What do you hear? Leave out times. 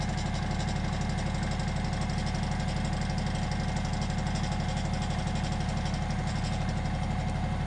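Compact tractor engine running steadily while it powers a hydraulic log splitter.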